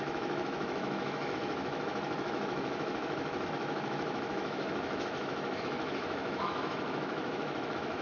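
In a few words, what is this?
machine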